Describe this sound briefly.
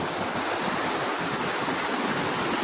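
Small rocky waterfall and stream.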